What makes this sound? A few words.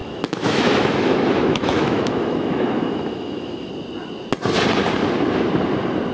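fireworks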